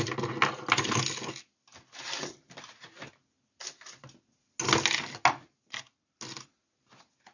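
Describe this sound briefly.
Metal padlocks being set down and piled onto a wooden desk, clinking and clattering against each other and their shackles in several bursts with short pauses between.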